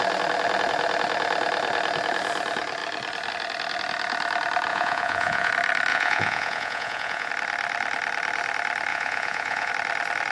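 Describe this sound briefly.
Small TVR-1A model steam engine running steadily on steam, with a rapid even beat, over a continuous hiss of steam from the boiler's safety valve blowing off at about 35 psi.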